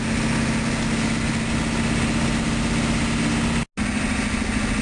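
Steady drone of a vehicle's engine and road noise heard from inside the cabin while driving, with a low steady hum throughout. The sound cuts out completely for a split second about four seconds in.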